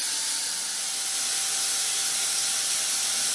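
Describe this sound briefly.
Angle grinder running and grinding on the teeth of a steel truck differential pinion gear: a steady whine over a continuous grinding hiss.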